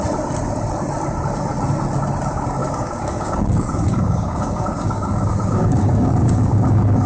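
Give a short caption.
PA-28's piston engine and propeller heard from inside the cockpit, running steadily as the aircraft rolls along the runway.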